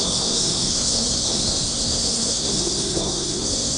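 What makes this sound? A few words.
insects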